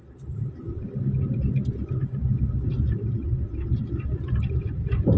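Low rumble of a vehicle driving slowly over a rough, rubble-strewn dirt road, heard from inside the cabin, with scattered light rattles and one louder thump near the end.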